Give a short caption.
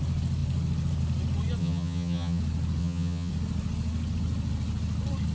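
Toyota Land Cruiser engine running as a steady low drone, heard from inside the cabin while the vehicle wades through deep floodwater.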